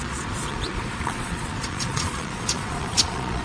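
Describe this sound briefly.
Outdoor grassland ambience: insects ticking in short, evenly spaced runs.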